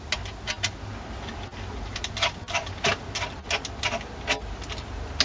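Screwdriver turning the stock screw into the tang of a Marlin 1894 lever-action rifle: a string of small, irregularly spaced metallic clicks and ticks.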